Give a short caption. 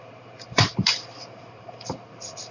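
Hands handling trading cards in hard plastic holders on a table: scattered sharp clicks and taps.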